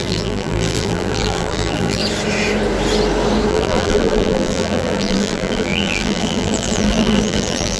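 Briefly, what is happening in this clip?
Sunbirds giving short high chirps inside a plastic-mesh box while a hand rummages among them, with rustling and light knocks against the mesh. A low steady hum runs underneath.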